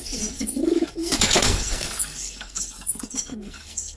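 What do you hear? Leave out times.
Domestic pigeons cooing, broken by several sudden loud bursts of noise.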